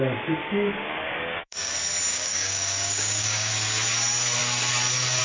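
A brushless outrunner motor on a tricopter spinning its propeller at a steady test throttle. It makes a steady hum with a high whine above it, starting after a cut about one and a half seconds in.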